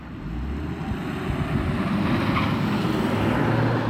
Soundscapes > Urban
Car passing by 8
car, city, driving, tyres